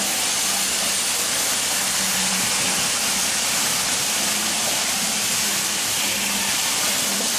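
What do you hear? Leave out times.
Three-rail toy electric trains running on tinplate track: a steady whirring hiss from the motors and wheels.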